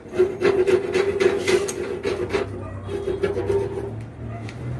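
Short steel bar pieces clinking and scraping against each other and a wooden board as they are sorted by hand, a string of irregular clicks and knocks.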